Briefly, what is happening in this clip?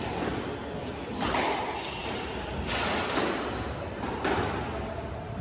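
Squash rally.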